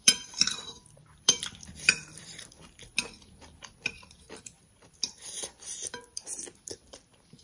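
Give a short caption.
Metal fork and spoon scraping and clinking against a plate as the last of the sauce is gathered up, with close-up chewing in between.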